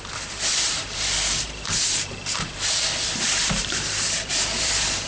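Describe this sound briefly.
Hands rubbing and smoothing a cardstock panel flat onto a card base.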